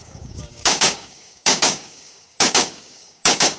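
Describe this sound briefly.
AR-15-style semi-automatic rifles firing.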